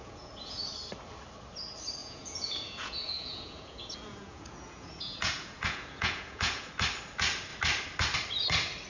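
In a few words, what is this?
wood chopping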